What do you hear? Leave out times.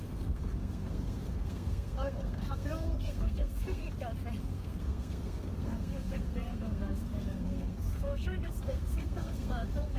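Steady low rumble of a moving car heard from inside the cabin, with a woman's voice over it, sounding without clear words.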